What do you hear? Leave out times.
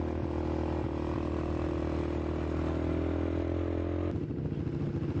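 ATV engine running steadily as the quad bike is ridden.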